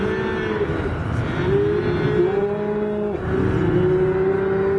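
Calves and cows bawling in a branding pen, several long, rising-and-falling calls overlapping one after another.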